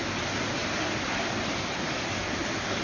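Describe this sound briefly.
Poultry processing line running: loud, steady machinery noise from the overhead shackle conveyor and processing machines carrying plucked chicken carcasses.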